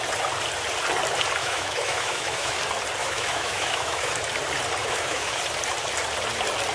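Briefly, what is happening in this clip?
Steady sound of running water like a babbling stream.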